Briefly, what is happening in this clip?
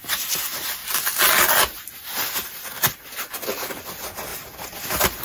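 Tear-away embroidery stabilizer being ripped off the back of the stitched fabric in several short pulls.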